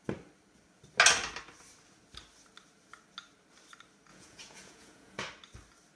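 Wooden rolling pin being picked up, set down and rolled over pastry dough on a tabletop: a few separate knocks and clatters, the loudest about half a second in, with faint handling noise between them.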